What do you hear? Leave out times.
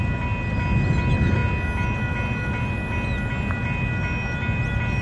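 Railroad crossing warning bells ringing steadily, over the low rumble of an approaching Union Pacific manifest freight train.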